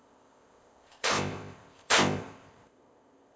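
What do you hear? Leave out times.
Mk 38 Mod 2 Typhoon 25 mm naval gun (M242 Bushmaster chain gun) firing single shots, each with a trailing echo.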